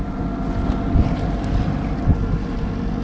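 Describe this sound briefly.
A sailing yacht's inboard engine running with a steady low hum under way, with wind and water noise on deck.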